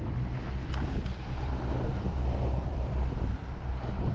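A boat's outboard motors running steadily at cruising speed, a continuous low drone, with wind buffeting the microphone and the wake rushing behind.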